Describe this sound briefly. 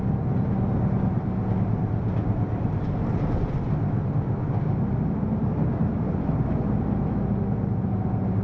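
Hino PDG-KV234N2 city bus running on the road: a steady diesel engine and drivetrain drone with road noise, the engine note stepping up and down several times as the bus changes speed.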